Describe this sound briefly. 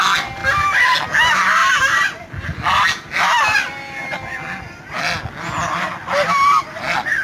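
A flock of domestic white geese honking, many calls overlapping in ragged bursts.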